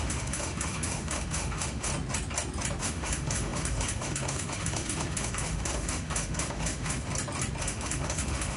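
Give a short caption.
A clock ticking faintly, a fast, steady run of even ticks.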